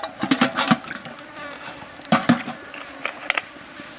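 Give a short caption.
A metal ladle stirring pork ribs in a steel wok, in three short scraping bursts.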